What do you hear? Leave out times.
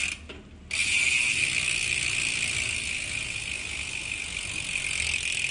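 Polygon Xtrada 6 mountain bike's rear freehub clicking as the wheel spins freely: two short bursts.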